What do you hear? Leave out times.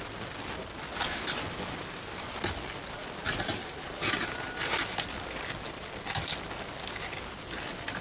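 A goat biting and chewing a piece of raw pumpkin.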